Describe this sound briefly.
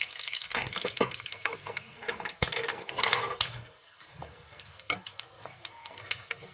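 Whole spices sizzling in hot oil in an aluminium pressure-cooker pan.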